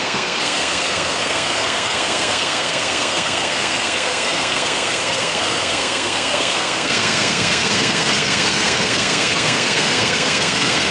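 Steady rush of water from a waterfall and stream, turning suddenly louder about seven and a half seconds in.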